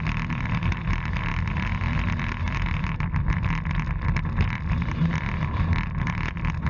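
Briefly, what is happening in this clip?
Race car engine running loud and steady, heard from inside the stripped cab while driving over rough dirt, with scattered knocks and rattles from the body.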